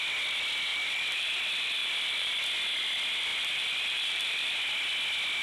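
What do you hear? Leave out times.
Hand-held concrete saw cutting into a concrete slab, with a steady high whine over grinding noise.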